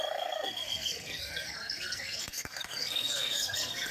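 White-rumped shamas (murai batu) singing over one another in a dense chorus of rapid whistles, chirps and trills, with a few sharp clicks a little past halfway.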